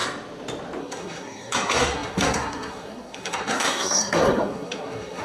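Metal-framed double swing doors with overhead door closers being pushed open and swinging shut, giving several sharp knocks and clunks, with a brief high squeak about four seconds in.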